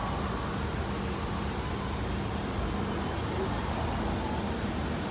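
Steady traffic and car-engine noise: an even rumble with a low hum running under it.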